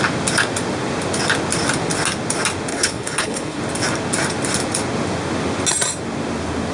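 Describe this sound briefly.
Metal vegetable peeler scraping strips off a raw carrot in quick, irregular strokes, with light taps on a wooden cutting board.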